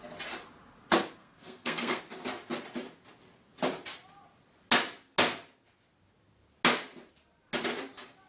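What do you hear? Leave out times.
Sheet-metal computer tower case being pried and bent apart: irregular sharp metallic clanks, snaps and rattles, some in quick clusters, with short pauses between.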